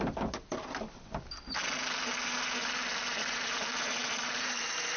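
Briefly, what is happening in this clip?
Cordless DeWalt hammer drill boring into a brick facade.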